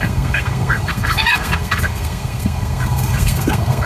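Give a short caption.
Chickens clucking: short, scattered calls.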